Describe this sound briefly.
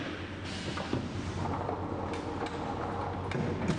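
Sparkling-wine disgorging machine running: a steady hum under repeated clattering knocks of the mechanism and glass bottles, with several short bursts of hissing.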